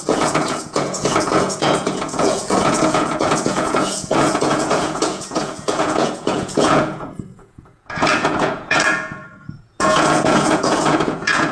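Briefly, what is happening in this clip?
A metal ladle scrapes and stirs hulled split moong dal around a metal kadai, the dry lentils rattling against the pan in repeated strokes as they are dry-roasted golden.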